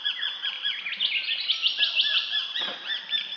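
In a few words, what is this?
goshawk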